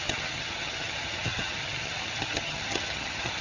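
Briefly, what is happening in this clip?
Steady microphone hiss with scattered faint clicks of a computer mouse and keyboard, and a few soft low thumps.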